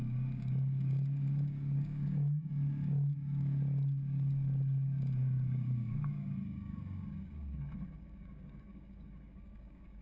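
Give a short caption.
Kawasaki sport motorcycle's engine running under way at low speed.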